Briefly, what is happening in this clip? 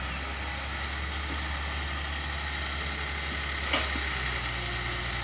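Diesel engines of an excavator and idling farm tractors running steadily.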